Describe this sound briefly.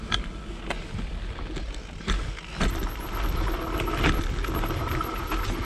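Mountain bike ridden along a dirt trail: a steady low rumble of wind and tyres on the microphone, with scattered knocks and rattles as the bike goes over bumps.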